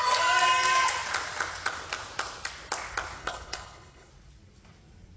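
A kendo fencer's high-pitched kiai shout, ending about a second in, followed by scattered clapping for a scored point that thins out and stops at about four seconds.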